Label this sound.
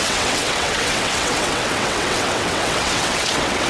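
knocking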